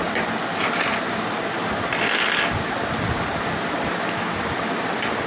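Small plastic flower blocks clicking as they are snapped together by hand. About two seconds in there is a louder rattling clatter of the pieces, heard over a steady background hiss.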